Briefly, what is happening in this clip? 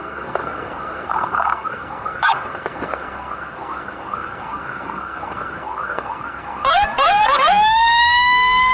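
Emergency sirens from an ambulance and its motorcycle escort.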